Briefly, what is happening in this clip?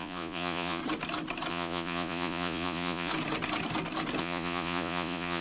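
Singer sewing machine stitching.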